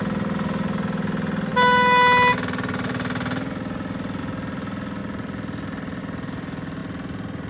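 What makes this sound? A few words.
carriage engine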